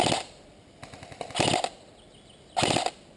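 Airsoft rifle firing three short full-auto bursts, each a rapid string of shots, about a second and a quarter apart. Fainter bursts from another gun come between them.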